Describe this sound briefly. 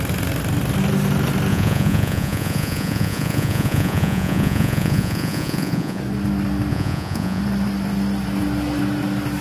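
Honda walk-behind lawn mower's single-cylinder four-stroke engine running steadily under load as it cuts through tall, overgrown grass.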